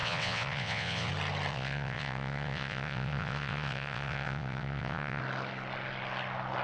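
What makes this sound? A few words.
propeller aircraft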